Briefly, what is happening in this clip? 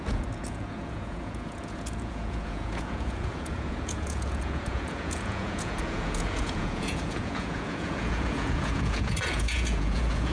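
Industrial screw juicer's electric motor running with a steady hum, under a low rumble that swells and fades.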